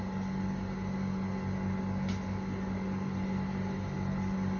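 Steady low electrical hum with a lower throb pulsing about four times a second, and one faint click a little over two seconds in.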